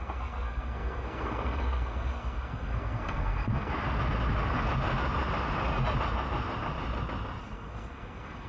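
Freight train's autorack cars rolling past close by: a steady rumble of wheels on rail, with one sharp metallic clank about three seconds in.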